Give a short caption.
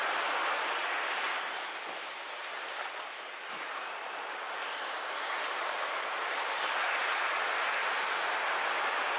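Surf breaking and washing up a sandy beach close by, in swells.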